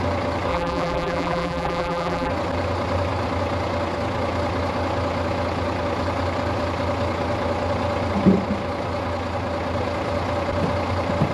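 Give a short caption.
The six-cylinder diesel of a Star 200 truck idling steadily in frost, an old engine whose injection pump elements and injector nozzles the owner calls very worn. A few short knocks sound over the idle.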